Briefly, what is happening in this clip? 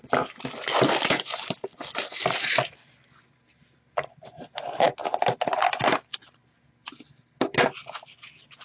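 A cardboard Upper Deck The Cup hockey card box being opened by hand and its cards slid out: irregular scraping and rustling, with sharp clicks and taps between short pauses.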